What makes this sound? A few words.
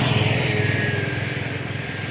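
engine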